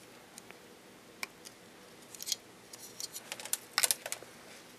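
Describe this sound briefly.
Metal and carbon-fibre brushless gimbal plates and motor being handled and fitted together by hand: scattered light clicks and taps.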